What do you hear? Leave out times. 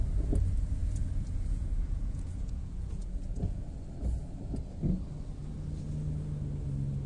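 Low steady rumble inside a car's cabin driving through heavy rain: engine and tyres on a wet road.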